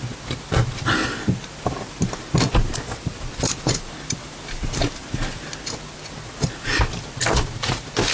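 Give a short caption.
Irregular clicks and taps of small plastic LEGO pieces and a hand-held stick knocking against the bricks and the card-covered tabletop during assembly.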